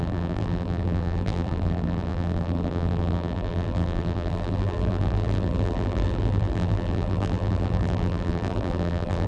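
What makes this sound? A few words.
rumble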